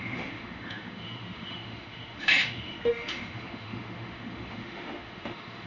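Flat metal spatula stirring rice into boiling water in an aluminium pot, scraping and clinking against the pot: one loud sharp clink about halfway through, then a couple of lighter ones, over a steady rumbling hiss.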